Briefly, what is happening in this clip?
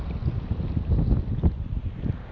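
Small ocean waves breaking and washing around a microphone held at water level, with wind buffeting the microphone in low rumbles.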